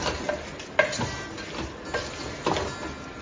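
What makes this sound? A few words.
spatula stirring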